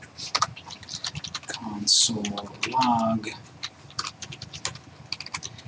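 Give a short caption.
Typing on a computer keyboard: irregular, quick key clicks as a line of code is entered.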